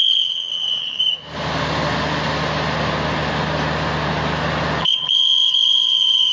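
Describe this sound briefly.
Railway guard's whistle.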